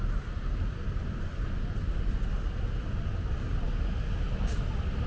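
City road traffic on a rain-wet street: a steady low rumble of cars with the hiss of tyres on the wet road.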